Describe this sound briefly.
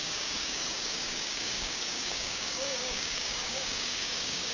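Steady rushing of a waterfall plunging into a pool.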